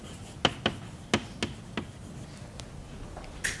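Chalk on a blackboard: a string of short, sharp taps and brief scratches as a label and arrow are written. The taps come close together in the first two seconds, then thin out.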